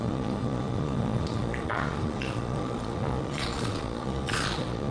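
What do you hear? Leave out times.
Close-miked eating: chewing with wet mouth smacks and bites, with scattered sharp crunches and clicks.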